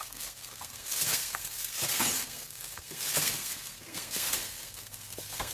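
Clear plastic bag over a dress form rustling and crinkling as the form is lifted and handled, in several short bursts.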